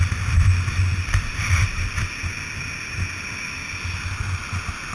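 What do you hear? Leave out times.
Rushing white water of a river waterfall as a steady hiss.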